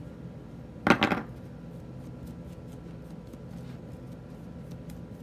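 A paintbrush and small wooden cutouts handled on a craft table: faint clicks and rubbing, with one short, louder scrape a little over half a second in.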